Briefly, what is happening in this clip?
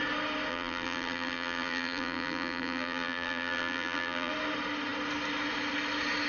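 Hydraulic pump of a 1/14-scale RC Volvo excavator running with a steady whine, dipping briefly in pitch now and then as the boom and bucket work the soil, with a few short high whistles.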